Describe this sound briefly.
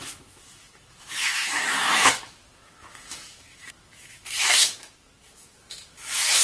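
Sharpening stone of a guided knife-sharpening system stroked along the edge of a large kitchen knife made from old saw-blade steel.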